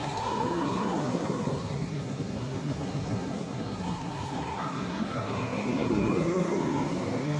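Steel floorless roller coaster train running along its track with a steady rushing rumble, and riders' screams and shouts rising and falling over it several times.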